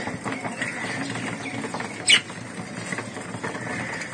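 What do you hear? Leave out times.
A flock of budgerigars chattering and chirping softly while they feed on seed.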